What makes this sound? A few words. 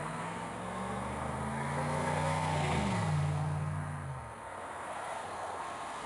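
car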